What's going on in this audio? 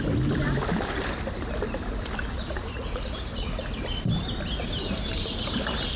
Soundscapes > Nature
Canoe along the river
Canoe in a calm river
water, river, kayak, field-recording, nature, canoe